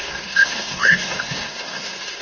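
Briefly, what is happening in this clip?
Four-week-old beagle puppies whimpering: a few short high squeaks.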